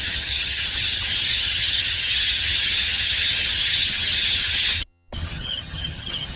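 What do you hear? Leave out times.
Night-time insect chorus: a steady, high-pitched shrill of many calling insects.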